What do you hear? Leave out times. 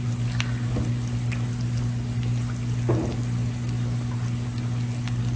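Strips of pork belly sizzling on the plate of an electric raclette grill, with many small scattered crackles and pops from the fat over a steady low hum.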